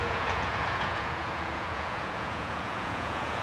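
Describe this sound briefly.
Continuous noise of A 66 motorway traffic, a steady wash of tyre and engine noise that swells and eases slowly as vehicles pass, with a low rumble underneath.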